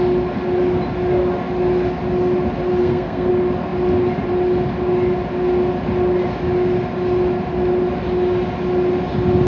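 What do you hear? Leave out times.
An electric commuter train running at steady speed, heard from inside the carriage: a continuous rumble of wheels on the rails.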